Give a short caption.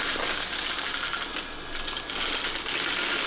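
NeaKasa NoMo N3 robot vacuum running with a steady hum while dry cat-food kibble rattles and clatters as it is spilled in front of it and swept and sucked up. There are two spells of dense rattling, a short one early and a longer, louder one mid-way.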